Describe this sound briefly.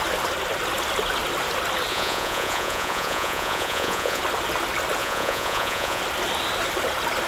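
Waterfall splashing onto rock: a steady, even rush of falling water.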